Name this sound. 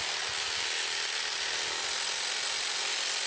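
power saw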